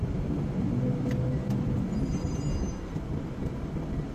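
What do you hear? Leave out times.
Car driving on the road: steady engine and road noise.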